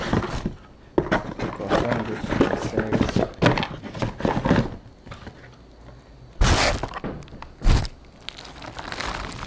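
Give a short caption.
Hands working through a cardboard box and its bubble-wrap and plastic packaging.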